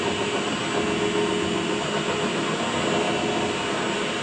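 WM210V bench lathe running steadily with a constant whine from its motor and gearing, during turning passes on a hardened steel stud.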